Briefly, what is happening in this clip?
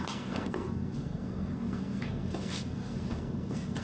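Pizza dough being divided with a plastic dough scraper and set down on a board over a steady low hum of kitchen equipment.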